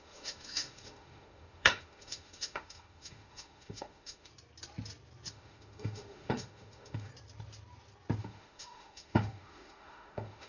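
Irregular light clicks and knocks of a wooden rolling pin and board as puri dough is rolled out, with bangles clinking on the wrist.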